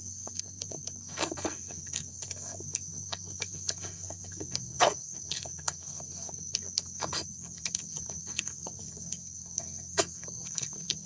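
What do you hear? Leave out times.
Cooked river snails sucked out of their shells by mouth: irregular sharp sucking clicks and slurps, with the shells clicking as they are handled. A steady high chirring of crickets runs behind.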